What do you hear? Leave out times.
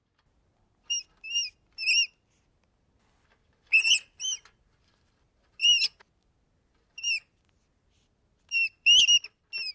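Rats squeaking: short, high-pitched squeaks in scattered pairs and triplets.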